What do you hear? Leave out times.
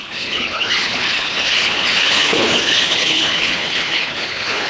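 Two radio-controlled monster trucks launching and racing on a slippery concrete track.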